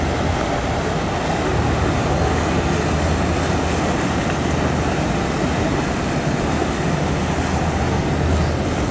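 Boat engine running steadily under a rush of water and wind noise, heard from aboard a riverboat. Near the end the sound jumps suddenly louder.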